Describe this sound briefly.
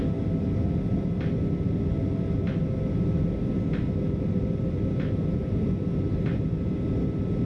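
Cabin noise of a Boeing 737-800 on approach, heard at a window seat over the wing: a steady low rushing roar of airflow and its CFM56 jet engines.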